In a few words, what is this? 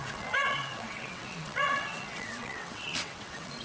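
animal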